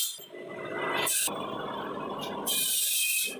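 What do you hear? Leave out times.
Wood-processing factory machinery running and rattling.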